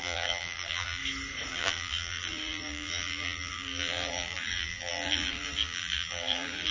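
A chorus of frogs calling: short, low croaks repeat roughly once a second from more than one frog, over a steady high-pitched background chorus.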